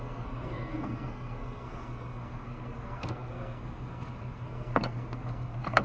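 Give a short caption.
Hand tools clicking and knocking on a car battery as the negative terminal clamp is fitted and tightened. There are scattered sharp clicks.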